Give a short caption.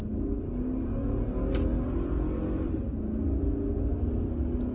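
Chevrolet Tahoe accelerating hard from a standstill at full throttle, heard from inside the cabin. The engine note climbs, drops back as the automatic transmission shifts up, and climbs again. This is a 0-to-60 pull that the occupants call gutless and slow.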